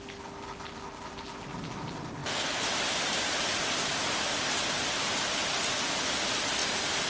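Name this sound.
hail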